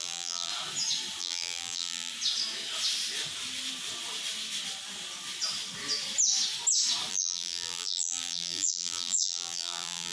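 Caged male canário-da-terra (saffron finch) singing a run of quick, high chirping notes. A little over halfway through it swells into a string of about seven loud, sharp notes, then eases off.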